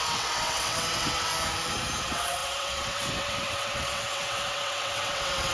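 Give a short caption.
Electric angle grinder running without a break, one steady motor tone whose pitch slowly sags and recovers a few times.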